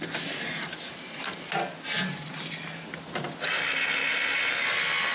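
Electric linear actuator from a Walker mower's implement mount: a few sharp clicks, then about two-thirds of the way in its motor and ball screw start running with a steady high whir. The owner suspects worn-out balls in the ball screw.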